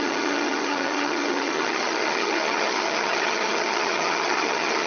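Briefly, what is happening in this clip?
High-speed countertop blender blending soaked pistachios and water into pistachio milk.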